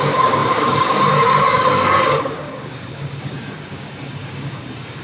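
Crystal tape slitting machine running with a loud, steady high whine that stops abruptly about two seconds in, over a steady low machine hum.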